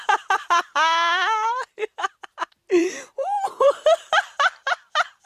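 A person laughing hard and high-pitched: quick giggling bursts, with one long drawn-out laugh about a second in.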